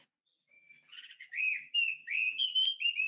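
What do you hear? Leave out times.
A bird singing.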